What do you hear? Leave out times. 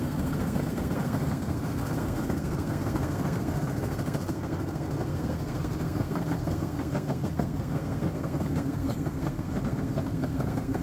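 A railcart's engine running steadily while the cart rolls along the rails: a continuous, even rumble.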